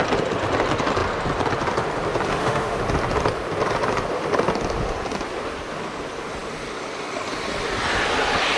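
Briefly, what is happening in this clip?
A Gauge 1 model train running on garden railway track, its wheels and wagons rattling and clicking over the rails.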